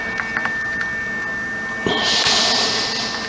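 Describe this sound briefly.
Clicks and clatter of battery-tester alligator clamps being handled and clipped onto 12-volt battery terminals, in scattered sharp clicks with soft rustling. A faint steady high tone sounds throughout.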